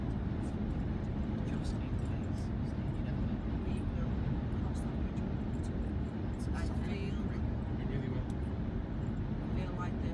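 Steady road and engine noise heard inside a car cabin at motorway speed, an even low rumble of tyres and engine.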